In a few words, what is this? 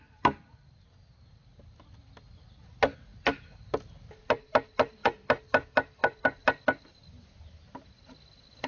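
chopping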